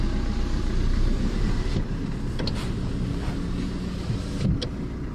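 Car engine running, heard from inside the cabin as the car pulls away, with a faint click about halfway through and a short thump near the end.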